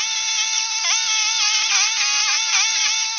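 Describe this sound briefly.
Toro STX-38 stump grinder running at full throttle while its cutter wheel chews into a stump, giving a steady high-pitched whine. The pitch dips briefly several times as the cutter teeth bite into the wood and load the engine.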